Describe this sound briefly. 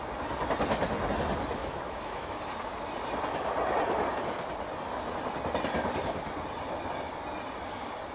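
Kerala Sampark Kranti Express passenger train running through the platform at speed close by.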